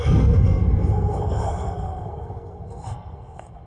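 A man's long, loud, stunned gasp of breath blown close into a handheld microphone. It starts abruptly and trails off slowly over about three seconds.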